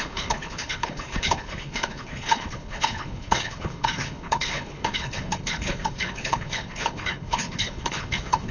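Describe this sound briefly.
Warmink Wuba Dutch weight-driven wall clock ticking steadily and faintly, its movement beating evenly.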